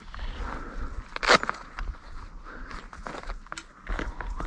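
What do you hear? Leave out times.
Footsteps crunching through dry grass and brittle brush, with irregular crackling and rustling and a few louder knocks.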